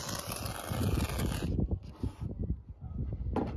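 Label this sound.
foam gun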